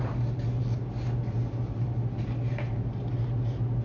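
Paper pages of a workbook being turned by hand: several soft rustles and swishes, over a steady low hum.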